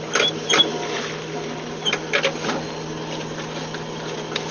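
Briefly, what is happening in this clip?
Industrial Yamato overlock (serger) sewing machine with its motor humming steadily.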